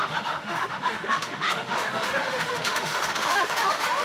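A roomful of people laughing loudly together at a joke's punchline, with scattered hand clapping joining in near the end.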